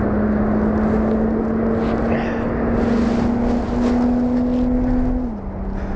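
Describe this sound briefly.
An engine passing close by: a steady hum that climbs slightly in pitch.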